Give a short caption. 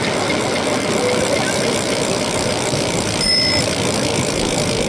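Outdoor street ambience with a steady background hiss.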